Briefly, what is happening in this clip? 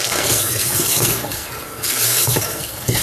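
Water running and splashing into the inner tub of a top-loading washing machine while a hand scrubs the tub floor around the spin-shaft hub.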